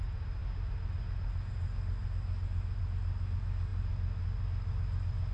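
A train running past with a steady, loud low rumble.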